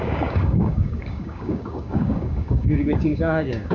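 Low, uneven rumble of wind on the microphone and water moving around a small open boat, with a man's voice briefly near the end.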